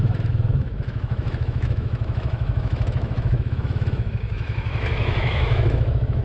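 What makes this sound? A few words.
motorcycle engine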